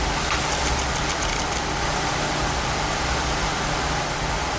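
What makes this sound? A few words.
room tone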